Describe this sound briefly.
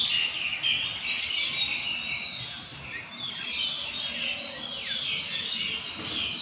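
A dense chorus of many birds chirping and calling in the tree canopy, a steady mass of overlapping high chirps.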